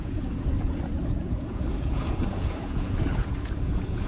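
Wind buffeting the microphone in a steady low rumble, with sea water washing against the hull of a drifting boat and a brief rise in hissing splash about two seconds in.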